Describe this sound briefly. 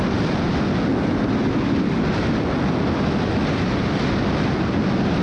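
Honda VTX cruiser motorcycle riding at a steady road speed.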